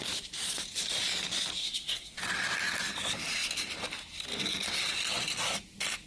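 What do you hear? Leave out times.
Thick chocolate cheesecake batter being scraped through a fine metal-mesh sieve: a dense run of raspy scrapes and quick clicks.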